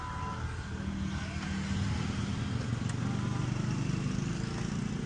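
Honda Vario 110 scooter's single-cylinder engine idling steadily, getting a little louder about two seconds in.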